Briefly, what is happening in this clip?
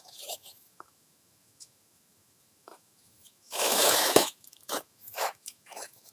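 Close, irregular crunching and rustling handling noises, short and scattered with quiet gaps.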